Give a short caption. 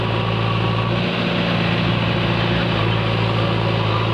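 JCB backhoe loader's diesel engine running steadily at low revs.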